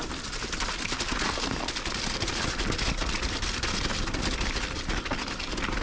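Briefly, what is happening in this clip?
Mountain bike riding down a rocky trail of loose stones: tyres clattering over the rocks and the bike rattling, with many small knocks over a steady low rumble.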